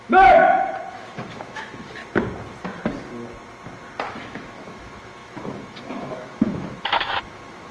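A loud, short shout from a voice about half a second in, followed by scattered knocks and thuds of boots on a wooden staircase, and a brief second burst of voice near the end.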